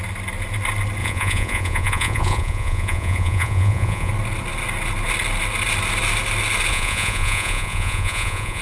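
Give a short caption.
Car driving on a track, heard from a camera mounted outside the door: wind rushing over the microphone over a steady low engine and road rumble.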